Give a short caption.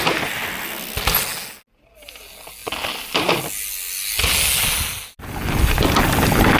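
Mountain bikes riding on a gravel and dirt jump track: tyres crunching and rolling, with scattered sharp clicks and knocks from the bikes.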